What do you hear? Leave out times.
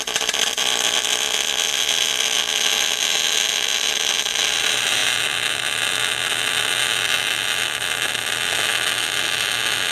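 MIG welder arc burning continuously on steel as a bead is laid with the gun pushed forward, a push weld that drives the wire into the puddle.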